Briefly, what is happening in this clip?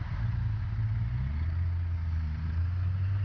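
Heavy lorry's diesel engine running close by, a steady low rumble that grows heavier for a while.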